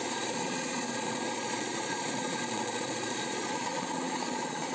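Belt-driven electric motor of a homemade lathe running steadily at speed, spinning the chuck: a loud, even whir with several steady tones.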